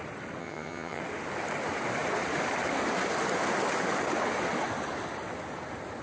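Ocean surf washing in over shoreline rocks, swelling to its loudest about halfway through and then fading.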